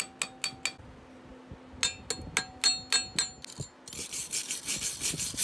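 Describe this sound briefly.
A run of metalworking sounds. First a drill bores through steel angle iron, running steadily.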